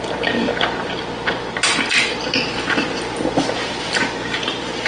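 Close-miked chewing of a mouthful of spaghetti: soft wet mouth clicks and smacks, with two sharper clicks about two seconds in.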